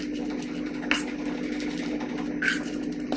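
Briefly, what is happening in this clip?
Metal spatula stirring a dry mixture of grated coconut, chopped dates and nuts in a steel kadhai, with irregular scrapes and clinks of metal on metal. A steady low hum runs underneath.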